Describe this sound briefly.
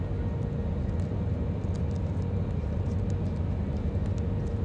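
Cabin noise of an Airbus A319 rolling down the runway after touchdown: a steady, loud low rumble of engines and wheels, with a faint steady whine and light rattling clicks.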